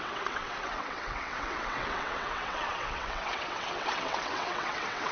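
Fast-flowing floodwater rushing down a street, a steady rushing noise.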